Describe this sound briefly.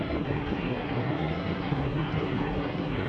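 Machinery of a cereal-flake processing line running: a steady, loud mechanical noise with a thin, steady high whine over it.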